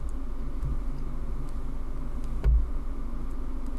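Low steady hum with a single dull knock about two and a half seconds in.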